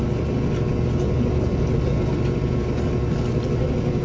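A man eating noodles by hand, with faint mouth sounds and a slurp near the end as a mouthful goes in, over a steady low background rumble.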